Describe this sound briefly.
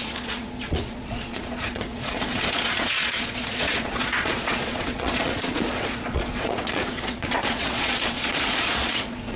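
Fabric rustling as clothes are handled and folded.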